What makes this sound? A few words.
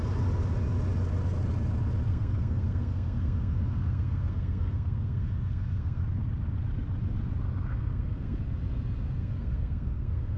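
freight train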